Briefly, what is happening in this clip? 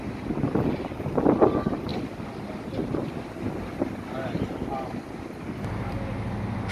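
Outdoor street sound.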